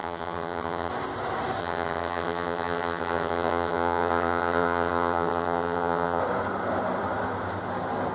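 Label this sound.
machine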